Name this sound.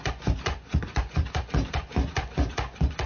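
vegetable chopper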